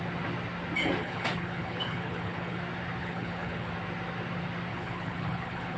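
A machine running with a steady low hum and a rough, even mechanical noise. There is a brief metallic clatter about a second in.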